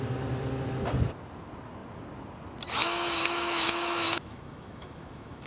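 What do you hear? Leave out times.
Powered grease gun motor running in three short runs, pumping grease into the grease fittings on the ends of a tow truck wheel lift's crossbar cylinder.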